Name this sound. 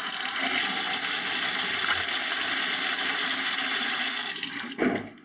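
water tap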